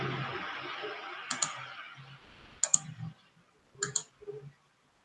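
Computer mouse clicking: a few faint, sharp clicks, some in quick pairs, a couple of seconds apart, after a fading hiss, then near silence.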